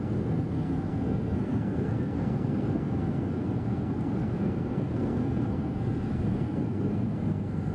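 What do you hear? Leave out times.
Steady low roar of an airliner's jet engines and rushing air, heard from inside the cabin as the plane rolls along the ground after landing.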